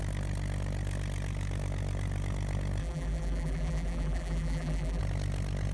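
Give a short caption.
Rolls-Royce Griffon V12 engine of a Spitfire FR XIV running steadily on the ground, its five-bladed propeller turning, the aircraft standing before taxiing.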